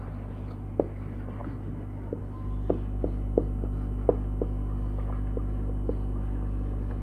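Felt-tip marker writing on a whiteboard: a scatter of short, light ticks as the pen strokes and lifts, over a steady low electrical hum.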